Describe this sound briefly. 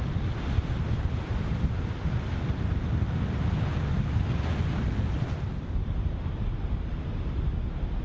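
North Sea surf breaking and washing on the shore, with wind rumbling on the microphone.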